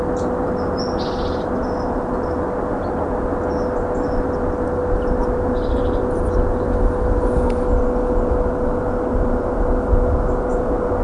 вулиця Шмідта, Костянтинівка, Донецька область, Украина - Звуки птиц и промышленное производство
Пение птиц в кустах на руинах промышленного предприятия
11 November, 08:10